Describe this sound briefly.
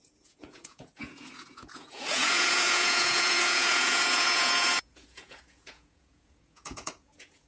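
Light clicks and taps of small plastic cups and a stirrer as epoxy resin and pigment are measured and mixed.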